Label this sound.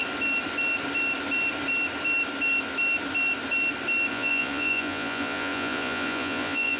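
infrared thermometer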